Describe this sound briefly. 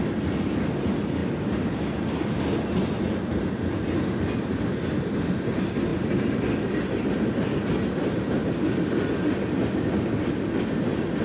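Freight cars of a long mixed freight train rolling past: a steady rumble and clatter of steel wheels on the rails.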